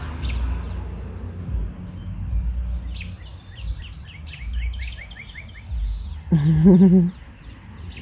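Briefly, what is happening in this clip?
Songbirds chirping and trilling in quick repeated runs of notes, with a low rumble underneath. Several short, loud, low-pitched vocal sounds break in.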